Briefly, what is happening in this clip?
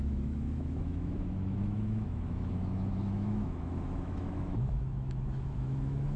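Porsche 911 GT3's naturally aspirated flat-six, heard from inside the cabin under light acceleration. Its pitch climbs slowly through each gear and drops at several quick PDK upshifts.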